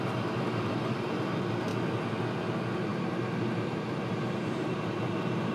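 Diesel air heater running, a steady, even rushing noise of its burner and combustion fan.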